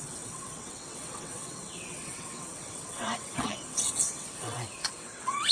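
Steady insect hum, with several short, high-pitched squeaking calls from about halfway in, one sliding sharply upward near the end, and a soft thump between them.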